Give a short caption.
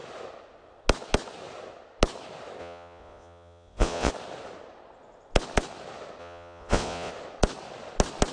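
An AR-style semi-automatic rifle firing about two dozen rapid shots in quick groups of two to four, each crack trailing off in a long echo.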